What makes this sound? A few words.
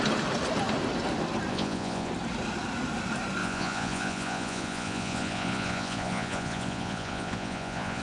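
miniature train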